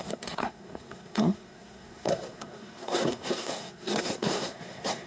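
Scattered light clicks, taps and crinkles of a plastic squeeze tube of gesso being handled, squeezed and set down on the craft table.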